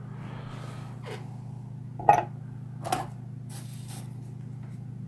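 Low steady electrical hum with a few faint clicks from handling a small slot-car motor, and a brief soft hiss about three and a half seconds in.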